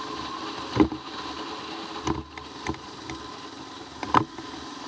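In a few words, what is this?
motorcycle engine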